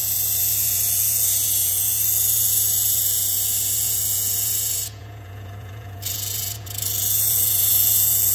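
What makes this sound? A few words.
disc sander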